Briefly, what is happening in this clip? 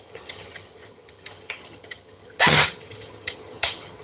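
A&Y AY-3M electric airsoft rifle.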